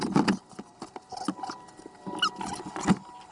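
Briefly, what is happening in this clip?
Leather rear seat of a Chevrolet HHR being handled and pushed into place by hand: a string of irregular knocks, clicks and rustles.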